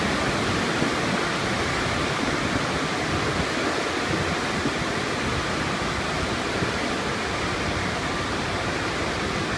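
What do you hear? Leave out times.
Steady rushing noise of car-wash tunnel equipment, with wet cloth brushes sweeping over the car's roof, heard from inside the car.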